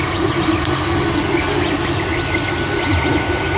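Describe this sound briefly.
Creality Ender-3 3D printer printing: its stepper motors whir in quick rising and falling pitch glides as the print head moves back and forth, over the steady hum of its cooling fans.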